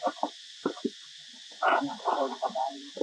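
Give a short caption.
Dry leaf litter rustling and crackling in short, irregular bursts as a baby macaque scrabbles through it, over a steady high insect drone.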